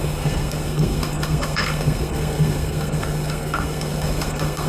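Kitchen knife cutting through set, jelly-like Karachi halwa in a glass baking dish, its blade clicking and tapping against the glass several times.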